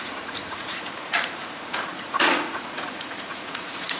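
Small sharp clicks, three in all, the loudest about two and a half seconds in, as a plastic Molex power connector is pushed and wiggled against its mate. It won't seat because one of its pins is slightly bent.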